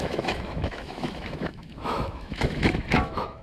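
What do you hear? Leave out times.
Petrol fire crackling on a burning pit bike, with irregular scuffs and knocks from someone moving right beside it.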